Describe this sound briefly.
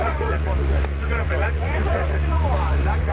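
Several people talking over a car's steady low hum, which does not change.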